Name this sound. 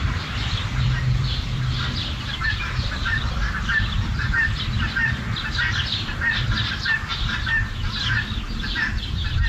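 rooster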